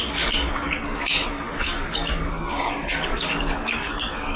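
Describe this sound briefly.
Close-up eating sounds: wet chewing and mouth smacks, with fingers mixing rice on steel plates, giving a quick irregular run of sharp clicks.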